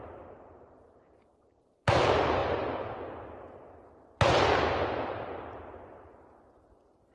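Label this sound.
rifle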